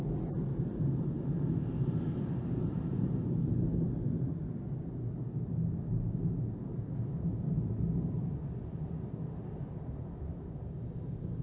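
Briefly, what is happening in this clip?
Conveyor tunnel car wash heard from inside the car's cabin: a steady, muffled rumble of Sonny's wash equipment as the hanging cloth curtains and brushes work over the car with water spray.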